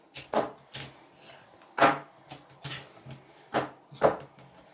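A run of about nine sharp knocks and taps from small objects being handled and set down. The loudest comes about two seconds in, with another strong one near the end.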